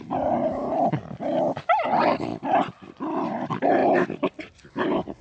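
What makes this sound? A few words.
dog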